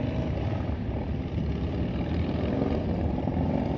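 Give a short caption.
A long line of motorcycles rumbling past one after another, engines revving up and easing off as each bike accelerates away, so the engine pitch keeps rising and falling over a constant low drone.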